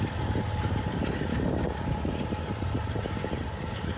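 Wind buffeting the microphone over the low, steady rumble of a distant CSX diesel freight locomotive approaching along the track.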